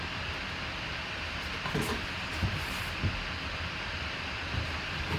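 Cardboard box and clear plastic display case being handled as the case is lifted out: a few soft knocks and taps, the sharpest about one and a half seconds in, over steady room hiss.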